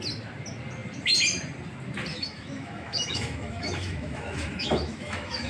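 Fischer's lovebird chirping in short, sharp bursts, the ticking call lovebird keepers call "ngetik". About half a dozen chirps come through, the loudest about a second in.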